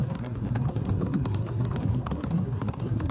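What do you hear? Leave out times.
Several horses' hooves clip-clopping at a walk on a concrete path, the hoofbeats overlapping in a dense, continuous clatter. A steady low rumble runs underneath.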